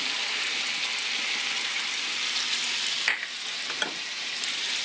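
Pan gravy of butter and meat drippings bubbling and sizzling hard in a stainless steel skillet, with a single sharp click about three seconds in. Near the end a short run of steady tones starts up.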